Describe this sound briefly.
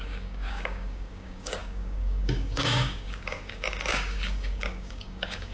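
Scissors cutting open a cardboard product box, with handling noise from the box: scattered clicks and snips, and two louder knocks.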